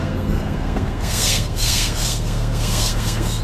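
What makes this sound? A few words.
broom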